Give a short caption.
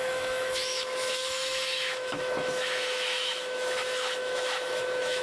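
Comfyer 22.2V cordless stick vacuum running on its high setting: a steady high whine over rushing air.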